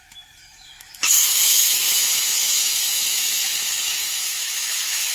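Ginger and cumin paste dropped into hot oil with whole spices in a metal wok: a loud sizzle starts suddenly about a second in and carries on steadily as the paste is stirred.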